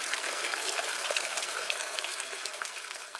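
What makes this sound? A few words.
water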